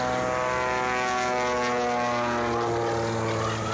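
Propeller engine of an aerobatic biplane running hard in a vertical dive, a steady drone whose pitch falls over the second half. The sound drops away near the end.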